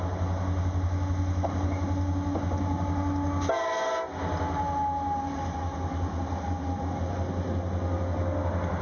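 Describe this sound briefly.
Freight train led by an EMD SD60 diesel locomotive sounding its horn in the grade-crossing pattern: long, long, short, long. The last long blast drops slightly in pitch as the locomotive passes. Under the horn, the diesel engines' rumble grows steadily louder as the train approaches and goes by.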